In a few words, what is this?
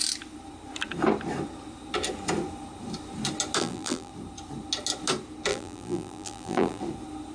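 hand tool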